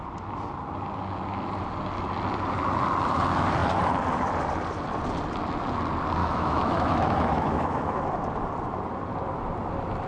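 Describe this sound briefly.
Tram running along its rails, heard from on board.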